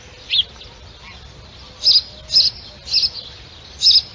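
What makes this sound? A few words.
birds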